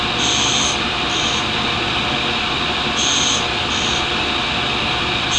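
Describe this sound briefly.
Tool and cutter grinder running steadily while a carbide boring bar is ground on its wheel.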